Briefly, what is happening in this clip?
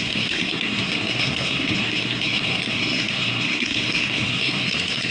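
Freezing rain falling steadily on the eagle nest, a continuous hiss with many small ticks as drops and ice pellets strike sticks, feathers and the microphone.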